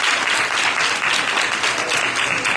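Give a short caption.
Congregation applauding: many hands clapping together, starting a moment in and holding steady.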